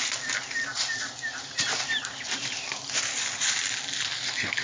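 Dry rustling and crackling, with a run of short high chirps in the first second and a half and a sharp snap just under two seconds in.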